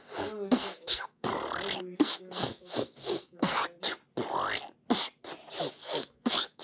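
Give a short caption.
A man beatboxing in a long continuous flow: rapid mouth-made drum hits, pops and hisses with some voiced sounds between them.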